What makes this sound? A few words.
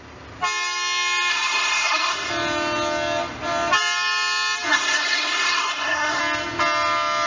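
vehicle horn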